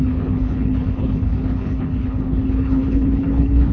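Hino RG230K coach's diesel drivetrain heard from inside the cabin while driving: a steady whine slowly rising in pitch over a low road rumble.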